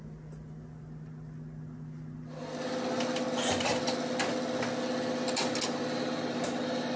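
Snack vending machine humming. About two and a half seconds in, a louder steady whir starts, with several sharp clicks and knocks as its front door is pushed shut and latched.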